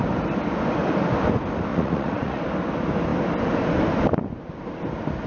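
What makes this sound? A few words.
subway train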